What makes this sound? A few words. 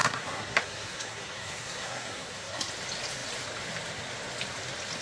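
background noise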